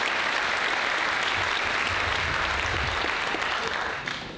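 Audience applauding at the close of a talk, the clapping thinning out near the end.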